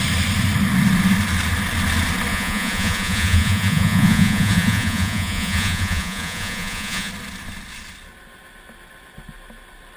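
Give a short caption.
Wind rushing over a camera microphone during a downhill ski run.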